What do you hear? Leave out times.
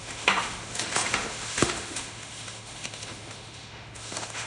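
Hands handling a Tumi Alpha 3 ballistic nylon tote bag.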